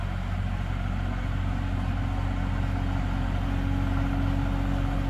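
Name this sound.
excavator engine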